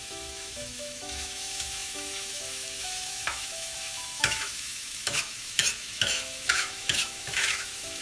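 Mutton liver and tomato masala sizzling steadily on a flat tawa griddle while the masala is fried down. A metal spoon scrapes and stirs it against the griddle, with the scrapes coming repeatedly from about three and a half seconds in.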